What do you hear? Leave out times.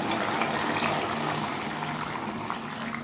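Water poured into a wok of chili chicken sauce.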